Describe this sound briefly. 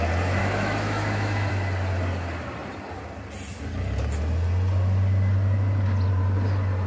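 Engine of an Agrimac 930 loader revving up and dropping back several times as it works its bucket, loading gravel into a pickup dump truck's steel bed. Several sharp clanks are heard along with it.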